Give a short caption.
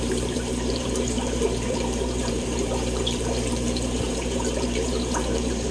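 Aquarium aeration bubbling steadily: air rising through a sponge filter's lift tube and an air stone, with small pops and splashes. A low steady hum runs beneath it.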